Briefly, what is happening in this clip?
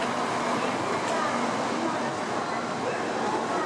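Shinkansen bullet train pulling in alongside the platform, a steady rush of rolling and air noise, with people's voices on the platform.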